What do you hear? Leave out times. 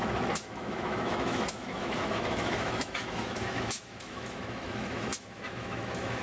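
General Electric diesel-electric locomotive passing slowly at close range, its diesel engine running with a steady drone.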